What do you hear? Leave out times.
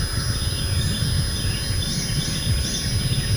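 Steady low rumbling noise from an outdoor webcam microphone, with faint scattered bird chirps and calls over it and a thin steady high whine.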